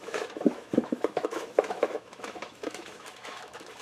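Cardboard box and snack wrappers rustling and crinkling as a hand rummages in the box, busiest in the first two seconds and fainter after.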